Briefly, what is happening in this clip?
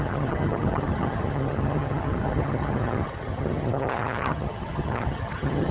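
Wind buffeting the microphone, a steady rumbling rush, with a few brief louder surges.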